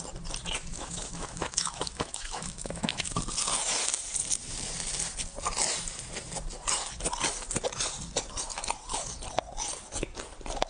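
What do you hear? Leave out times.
Close-miked crunching and chewing of a crisp, hollow fried sesame ball: many sharp, irregular crackles as the fried shell is bitten and chewed.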